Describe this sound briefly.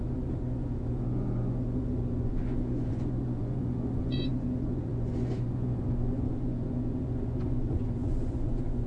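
Mini excavator's diesel engine running steadily, heard from inside the cab.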